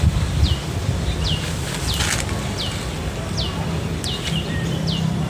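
A small bird repeating a short high chirp that falls in pitch, about three calls every two seconds at an even pace. Low rustling and knocks from handling come in the first second, with another brief rustle near the middle.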